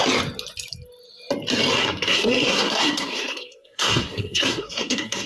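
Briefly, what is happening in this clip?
A long steel ladle stirring chicken and potatoes in thin broth inside an aluminium pressure-cooker pot. It scrapes and clinks against the pot's sides and bottom in repeated uneven strokes with short pauses between.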